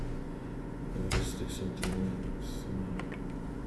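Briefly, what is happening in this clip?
Computer keys clicking a few times as figures are typed, over a steady low hum made of several fixed tones.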